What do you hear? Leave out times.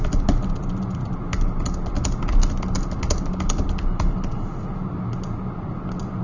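Typing on a computer keyboard.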